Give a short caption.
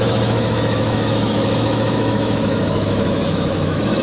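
Diesel engine of an XCMG XDA40 articulated dump truck running steadily as the loaded truck crawls through deep mud.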